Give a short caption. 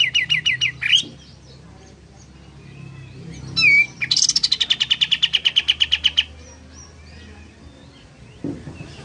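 Olive-winged bulbul (kapas tembak) singing three loud bouts.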